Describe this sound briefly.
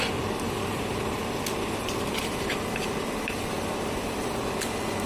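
Knife clicking against a wooden cutting board while skinning fish fillets.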